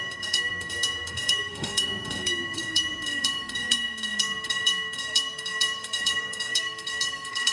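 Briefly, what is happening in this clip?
Electric-bell level-crossing signal ringing steadily.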